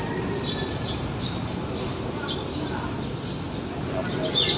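Steady high-pitched drone of insects, with scattered short bird chirps over low background noise.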